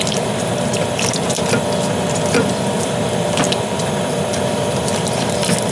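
Silicone spatula stirring raw rice, crushed tomatoes and liquid in a nonstick pan: faint wet squishing with scattered light clicks and scrapes.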